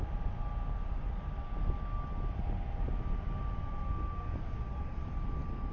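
Marine engine running with a steady low rumble, and a constant high whine over it.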